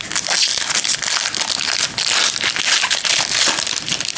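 Crinkly clear plastic wrapping being pulled open and handled as a trading-card pack is unwrapped: a dense, steady crackling and rustling.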